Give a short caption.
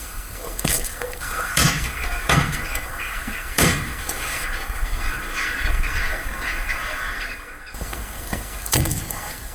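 Crows cawing from a flock, with several sharp knocks spread through.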